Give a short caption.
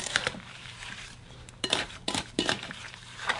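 Chopped plums and sugar being stirred together in a glass mixing bowl: a steady run of irregular clinks and knocks against the glass.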